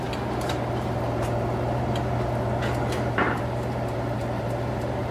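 Pot of chicken broth at a rolling boil: steady bubbling with scattered small ticking pops over a low steady hum, and one brief squeak about three seconds in.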